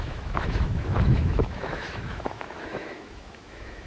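Footsteps on a dirt hiking trail, a few short scuffs about half a second apart, over a low rumble on the microphone that eases off about halfway through.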